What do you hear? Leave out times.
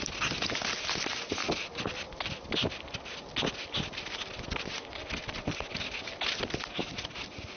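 Shovel blade stabbing into turf and soil and pushing dirt aside.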